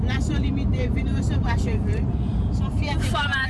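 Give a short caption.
Steady low rumble of a car driving, heard from inside the cabin, with people's voices talking over it.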